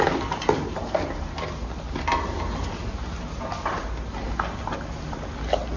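Sun bear at the bars of its bedroom reaching for food in a tray: irregular light knocks and scrapes over a low steady hum.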